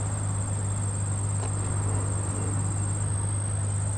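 Insects trilling steadily at a high pitch, with a low steady hum underneath.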